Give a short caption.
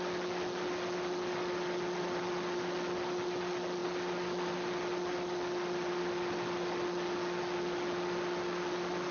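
Electric motor and propeller of an E-flite Night Vision RC plane running at a steady whine in flight, heard from an onboard camera with wind rushing past.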